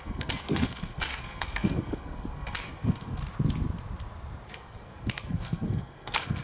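Sharp, irregular clacks and slaps of a color guard practice rifle being spun, tossed and caught in the hands, a dozen or more quick knocks.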